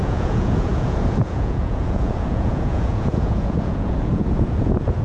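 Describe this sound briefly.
Steady road noise from a car on the move: tyre rumble and wind rushing over the microphone.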